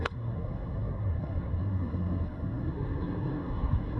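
A 54-degree wedge striking a golf ball: one sharp click about a quarter second in. After it, a steady low outdoor rumble with a faint hum slowly rising in pitch.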